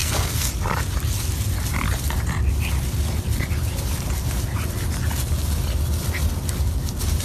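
Two Boston terrier puppies play-fighting, making short growling vocal noises now and then, over a steady low rumble.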